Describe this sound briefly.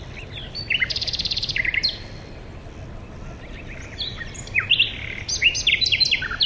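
Baya weaver singing.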